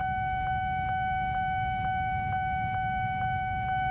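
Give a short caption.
Railway level-crossing warning alarm sounding one steady high tone without a break, over the low running of idling motorcycle engines at the barrier.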